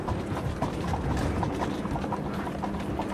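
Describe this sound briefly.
Horses' hooves clip-clopping on a hard street, many quick irregular hoofbeats overlapping, over a steady bed of street noise with a faint low hum.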